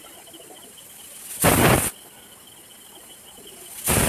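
Aluminium stovetop pressure cooker venting steam through its weight valve: a short, loud burst of hissing about two seconds in, and another starting right at the end. The cooker is up to pressure and is letting off the steam bursts that are counted as whistles to time the cooking.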